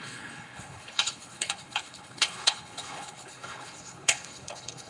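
Scattered sharp metal clicks and taps from hand tools and parts on a motorcycle's front sprocket and drive chain, about six over a few seconds, the loudest about four seconds in.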